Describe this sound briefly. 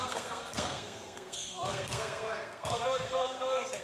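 Indistinct voices of players and onlookers in an indoor sports hall, with a basketball bouncing now and then on the hardwood court.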